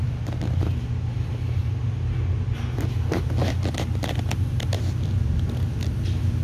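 A steady low hum throughout, with a short run of small clicks and taps between about two and a half and four and a half seconds in.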